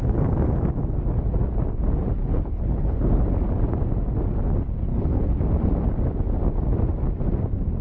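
Loud, steady wind buffeting the microphone of a follow-cam flying along with a paraglider, mostly a low rumble.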